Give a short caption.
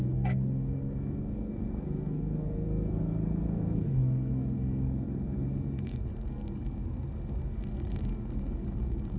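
BMW M240i's turbocharged 3.0-litre straight-six at track speed, heard from inside the closed cabin over tyre and road rumble.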